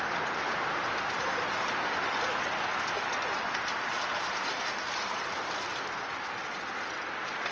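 Steady water splashing as a small child swims across a pool, kicking at the surface.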